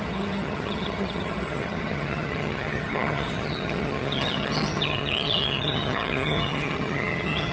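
Bees buzzing steadily at a tree in white blossom, the hum swelling and fading as they move, with a few small bird chirps around the middle.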